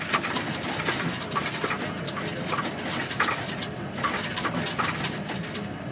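Coins clattering through a Coinstar coin-counting kiosk as they are fed in and counted: a dense, continuous run of metallic clinks.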